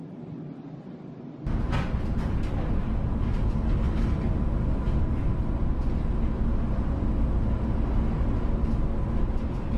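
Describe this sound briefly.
Storm wind and heavy-sea noise aboard a container ship.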